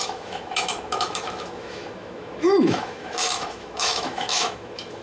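Socket ratchet clicking in short repeated strokes, about two a second, as it works the threadlocked brake-rotor bolts of a dirt bike's front wheel. A short sound falling in pitch comes about halfway through.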